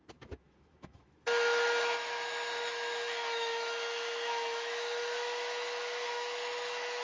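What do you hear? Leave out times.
Truper electric jigsaw sawing through a laminate flooring board: a loud, rough cutting rattle over the motor's tone.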